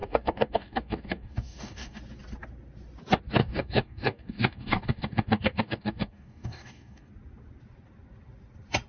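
Santoku knife chopping vegetables against a cutting board: quick runs of sharp knocks, about six a second, as it slices zucchini and cuts carrot into matchsticks. Near the end come a few slower single cuts through the base of an enoki mushroom cluster.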